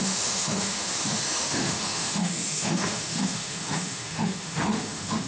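Steady steam hiss from steam escaping beneath the moving coaches of a steam-hauled train, with a low knock about twice a second from the coaches rolling along the track.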